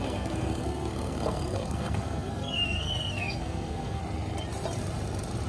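Steady low rumble of roadside background noise, with one short wavering high squeak about three seconds in.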